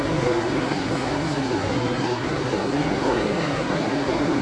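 A steady mechanical hum with a constant low drone, at an even level.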